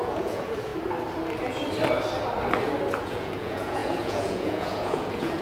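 Indistinct voices talking in the background, with a few light knocks about one and a half and two and a half seconds in.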